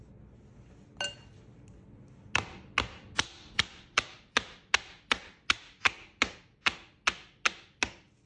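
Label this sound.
cling film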